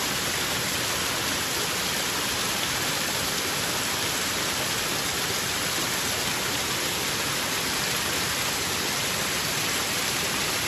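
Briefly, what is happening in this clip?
A small mountain stream running over rocks and down a little cascade: a steady rush of splashing water.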